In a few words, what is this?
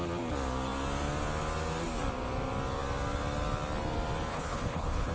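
motorcycle engine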